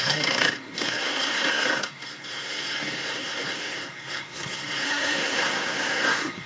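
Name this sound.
wood lathe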